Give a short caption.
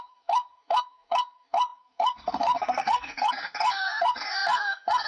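White-breasted waterhens calling.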